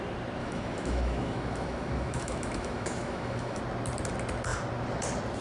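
Keys tapped on a computer keyboard: irregular sharp clicks starting about two seconds in and coming thicker toward the end, after a soft low thump about a second in.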